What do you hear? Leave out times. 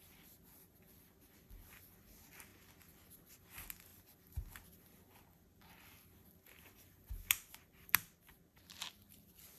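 Kitchen knife cutting a juicy peach on a wooden cutting board: scattered wet clicks and squishes from the flesh, with a few louder knocks of the blade on the board.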